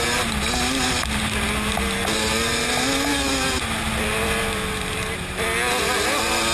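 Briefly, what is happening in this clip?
Yamaha Banshee 350's twin-cylinder two-stroke engine being ridden hard, its pitch climbing and dropping again and again as the throttle is worked.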